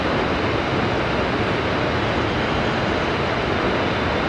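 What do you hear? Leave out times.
Steady rushing of a mountain river, an even, unbroken roar of flowing water.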